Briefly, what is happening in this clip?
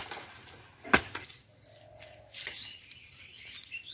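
A swish of rustling dry banana leaves.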